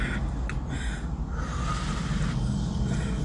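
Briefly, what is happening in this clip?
Mouth breathing and chewing around a mouthful of red beans and rice that is still hot.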